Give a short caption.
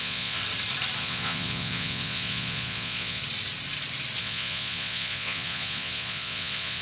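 Oil sizzling and crackling steadily in a pan as food fries.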